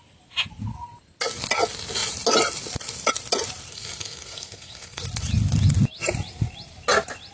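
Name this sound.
frying food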